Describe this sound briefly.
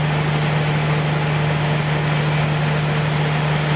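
Twin-shaft shredder running, its cutter discs crunching and crackling through fed material over a steady drive hum.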